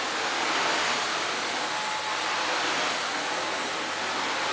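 Miele Swing H1 Powerline stick vacuum cleaner running on its minimum power setting while being pushed over low-pile carpet: a steady rush of motor and suction airflow.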